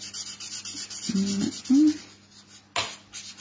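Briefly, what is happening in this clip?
Stampin' Blends alcohol marker nib rubbing back and forth on white cardstock while colouring in, a soft scratchy rubbing in quick strokes.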